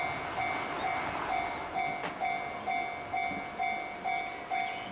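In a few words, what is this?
crossing bell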